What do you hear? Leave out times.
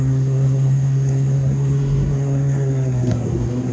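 Redfish (red drum) held out of the water, drumming.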